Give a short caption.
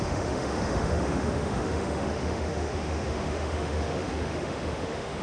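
Surf breaking on a sandy beach.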